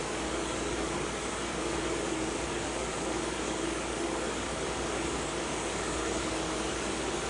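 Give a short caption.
Laser engraving station running, a steady whirring drone with a constant hum.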